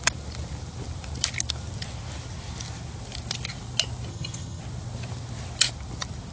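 Victorinox Trekker's lever-type can opener cutting around the lid of a steel can: sharp metallic clicks as the blade bites through the tin, four loud ones and several fainter at irregular spacing.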